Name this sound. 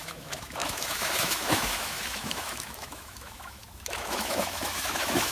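water splashing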